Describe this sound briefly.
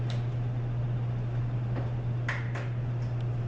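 Metal parts of a Subaru 4AT automatic transmission clinking and knocking as they are pulled out and set down during teardown.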